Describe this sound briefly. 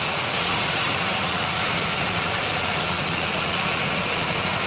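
Truck engine and road noise heard from inside the cab while driving.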